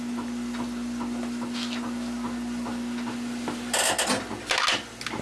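Brass Ludlow matrices clattering as they are handled and set: several sharp metallic clicks and clacks in the last two seconds, the loudest just before the five-second mark. Under the first four seconds a steady low hum runs and then stops.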